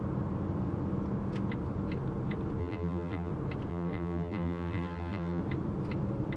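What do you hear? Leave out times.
Steady road and engine noise inside a moving car's cabin.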